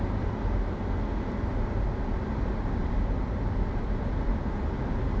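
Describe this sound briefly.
Steady low road and tyre rumble heard inside the cabin of a Honda Civic e:HEV hybrid driving slowly in traffic. The petrol engine is barely audible, even in NORMAL mode.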